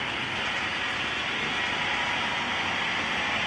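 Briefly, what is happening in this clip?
Model railway train running on its track: a steady rolling rattle of small wheels on the rails with the motor's hum, slowly getting a little louder.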